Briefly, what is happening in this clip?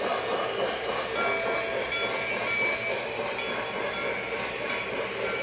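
Lionel model train running on its track: a steady rumble of wheels and motor, with brief thin high-pitched squeaks coming and going.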